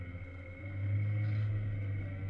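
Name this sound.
wheel loader engine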